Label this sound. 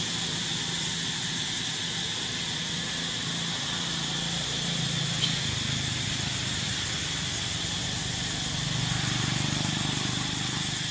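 engine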